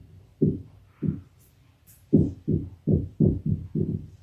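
Dry-erase marker writing on a whiteboard: a run of short, dull strokes, about a dozen, coming closer together from about two seconds in.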